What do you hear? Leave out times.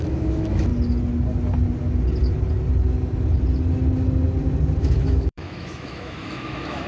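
Bus engine running with road rumble, heard from inside the moving bus. The engine's pitch slides down and back up several times as it changes speed, with a few short knocks and rattles.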